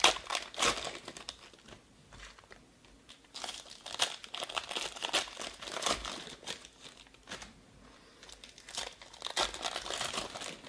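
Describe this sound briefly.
Foil wrappers of Panini Prizm Baseball trading-card packs crinkling and tearing as they are handled and opened by hand, in irregular bursts with short pauses between.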